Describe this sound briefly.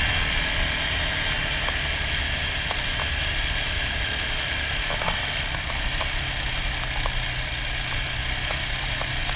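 Yamaha dirt bike engine running under way on a dirt trail.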